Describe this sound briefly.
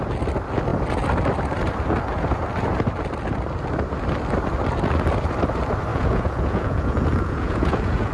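Car driving.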